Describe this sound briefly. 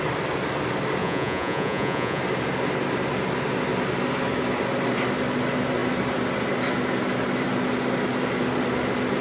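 HO scale model diesel switcher locomotive running on the layout with hopper cars: a steady, even electric hum.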